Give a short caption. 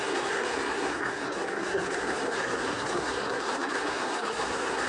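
3D-printed RC car's small electric drive motor whirring through its 3D-printed plastic gears as it drives, a steady mechanical drone with a whine that shifts in pitch and grows slightly louder.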